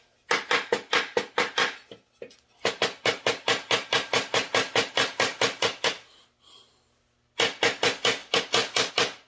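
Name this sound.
muffler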